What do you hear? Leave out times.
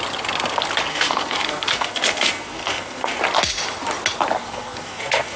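Metal stretcher trolley wheeled over a paved path, its frame and wheels rattling and clicking.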